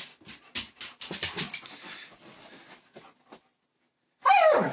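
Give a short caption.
German Shepherd playing on a bed, scuffling and rustling in the bedding as she tosses a cloth about.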